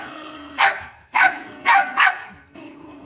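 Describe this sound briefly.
A small curly-coated dog yapping.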